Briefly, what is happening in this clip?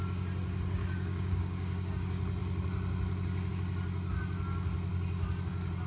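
BMW F10 M5's twin-turbo V8 idling steadily through its quad exhaust tips.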